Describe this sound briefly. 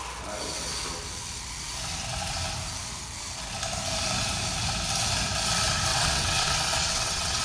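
Electric chain hoist running while it positions the suspended aluminum boat hull: a steady motor whine with a hissing rush that swells and eases a few times.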